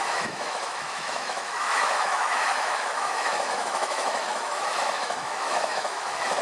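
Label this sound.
train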